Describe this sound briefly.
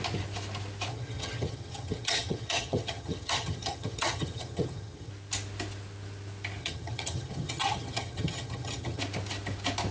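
Fixing screws being tightened beneath a plastic heating-control receiver box on its wall plate.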